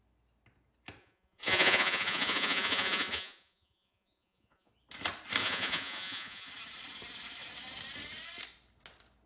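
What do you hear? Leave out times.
Cordless impact wrench hammering in three bursts as it loosens the lawn mower's blade bolt.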